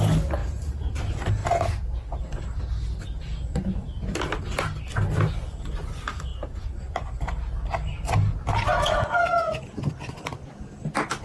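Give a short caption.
Scattered clicks, taps and knocks of an old plastic box fan being handled and taken apart, its fan blade pulled off the motor shaft.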